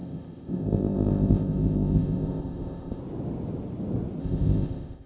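A low rolling rumble like thunder, swelling and fading for about five seconds. It cuts off sharply, and a sudden bright burst of noise follows near the end.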